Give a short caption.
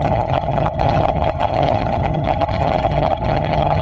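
Downhill mountain bike riding fast down a dry, rocky dirt trail: a steady, loud rolling drone with constant rattling and knocks from the bike over rough ground.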